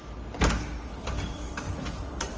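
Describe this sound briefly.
Footsteps on wooden floorboards with a steady low rumble of handling noise from a phone camera being carried, broken by scattered sharp knocks.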